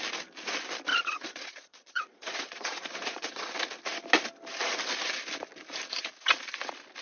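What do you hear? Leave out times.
Tissue paper rustling and crinkling as it is handled and folded for gift wrapping, in irregular bursts.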